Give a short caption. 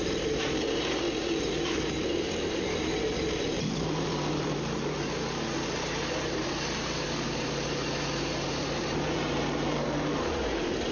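Hud-son portable band sawmill's Predator gasoline engine running steadily.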